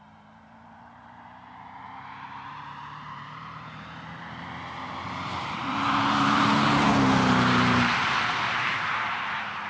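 BMW E60 545i's V8 with an AC Schnitzer performance exhaust, driving past at a steady speed: the exhaust note and tyre noise grow louder as it approaches, peak as it passes about eight seconds in, then the note drops in pitch and fades as it drives away.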